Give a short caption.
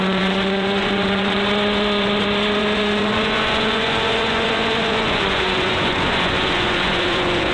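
Model plane's .90-size two-stroke glow engine heard loud from an onboard camera, mixed with heavy wind rush.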